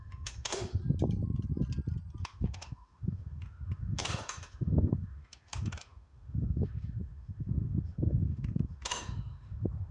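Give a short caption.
Airsoft AR-15 firing single shots on semi-auto.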